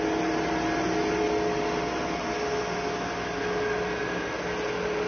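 Stainless-steel colloid-mill nut-butter grinder running, its motor and rotor giving a steady hum with a few held tones over an even whirring noise.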